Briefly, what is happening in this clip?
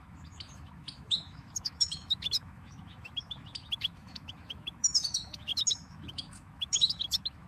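European goldfinch singing: quick runs of high twittering and trilled notes, broken by short pauses, over a steady rush of flowing water.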